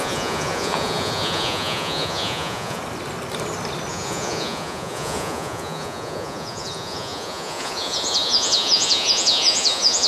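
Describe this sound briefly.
Songbirds singing in the forest.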